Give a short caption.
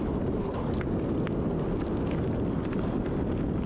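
Mountain bike rolling along a dirt and gravel trail: a steady tyre rumble with many small clicks and rattles, and wind buffeting the microphone.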